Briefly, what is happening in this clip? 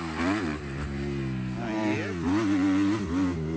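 Kawasaki KX 250F four-stroke single-cylinder motocross engine being ridden hard around a dirt track.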